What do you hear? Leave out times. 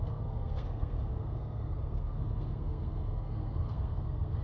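Alexander Dennis Enviro500 MMC double-decker bus cruising steadily at highway speed, heard from the upper deck: the Cummins L9 diesel's low drone under tyre and road rumble, with a few short rattles from the body.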